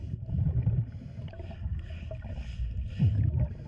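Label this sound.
hull scrubbing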